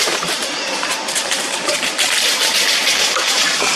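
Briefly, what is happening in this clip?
Tree branches and leaves rustling and creaking as macaques clamber and pull at a baby.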